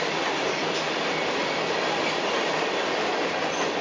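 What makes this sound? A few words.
freight train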